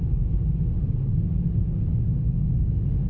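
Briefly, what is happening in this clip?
Steady low rumble of a car driving on a snow-covered road, heard from inside the cabin: engine hum and tyre noise with no change throughout.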